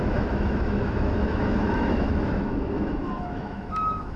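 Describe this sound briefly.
JR West 223 series electric train running at speed through a tunnel, a loud, dense rail and wheel noise heard from the front cab.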